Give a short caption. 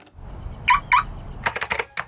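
A run of sharp clicks and thunks: keys tapping on a computer keyboard, and a door's deadbolt and knob being turned and locked.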